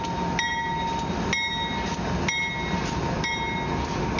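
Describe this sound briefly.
Freight train of hopper cars with a Union Pacific diesel locomotive, the locomotive's engine running with a steady low hum.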